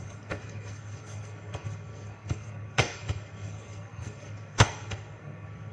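Pandesal dough being kneaded by hand on a granite countertop: irregular soft thuds and slaps as it is pressed and pushed down, with two sharper slaps about two and a half and four and a half seconds in, over a steady low hum.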